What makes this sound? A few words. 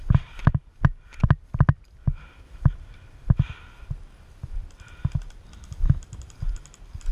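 footsteps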